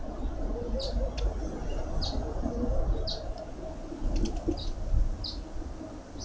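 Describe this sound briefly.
Garden songbirds at a feeder chirping: many short, high chirps, scattered and irregular.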